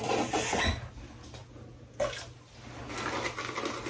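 A little water splashed onto shaving soap in a 3D-printed plastic lather bowl, then a shaving brush working the soap into lather: a soft, wet churning that runs on quietly from about halfway through.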